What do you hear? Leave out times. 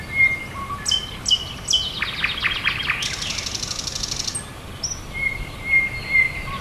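Several songbirds singing at once: short whistled notes and fast trills overlapping.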